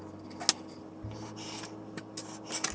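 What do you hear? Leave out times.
Small handling sounds at a hobby workbench while a plastic model ship is rigged with thread.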